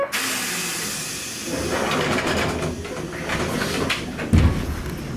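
Hankai Tramway tram: a chime cuts off, then a sudden hiss of compressed air from the tram's pneumatic system. It is followed by the rumble and clatter of the tram running, with a low thump about four and a half seconds in.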